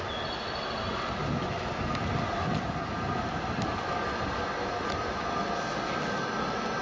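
JR West 521-series electric train running slowly past at close range: steady rumble and rolling noise of the cars, with a thin high whine over it.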